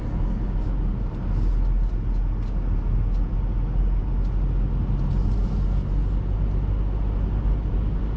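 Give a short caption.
Cabin sound of a BMW X3 F25 2.0d on the move: a steady low rumble of the four-cylinder diesel engine with tyre and road noise.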